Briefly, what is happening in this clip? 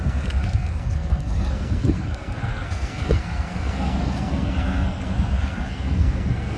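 Wind buffeting the microphone in uneven gusts, over a black GMC SUV's engine running as the SUV turns and pulls slowly away.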